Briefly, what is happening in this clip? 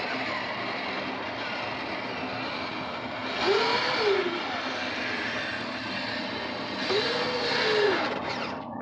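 Kyosho Blizzard RC snowcat's twin Traxxas Titan 380 brushed electric motors and gearing whining as the tracks churn through deep snow. The pitch rises and falls several times with the throttle, with a few short breaks.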